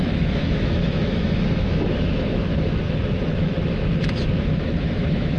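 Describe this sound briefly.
Steady rush of airflow around the cockpit of an L-23 Blaník glider in flight, with a few faint short ticks spread through it.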